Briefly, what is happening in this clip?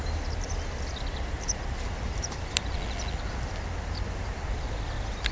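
Outdoor riverside ambience: a steady low wind rumble on the microphone.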